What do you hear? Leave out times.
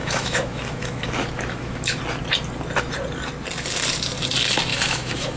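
Close-miked biting and chewing of a crispy breaded hot dog (Gourmet brand): crackly crunches of the fried coating.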